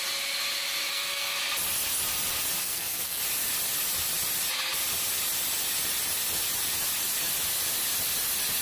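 DeWalt angle grinder running with its abrasive disc pressed against a metal bowl, a loud steady grinding hiss. The motor's thin whine stands out at the start and again near the end.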